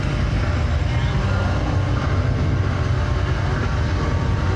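A steady, loud low rumble under an even background noise.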